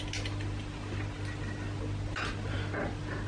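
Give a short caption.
Metal washers and the spot stud welder's torch clicking and clinking against a steel panel while they are handled and set in place: about six short, sharp taps spread through, over a steady low hum.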